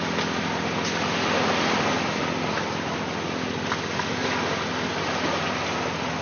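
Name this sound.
waves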